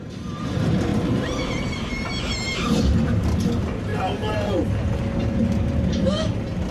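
Open-sided tour tram running, a continuous low rumble heard from on board, with passengers' voices over it.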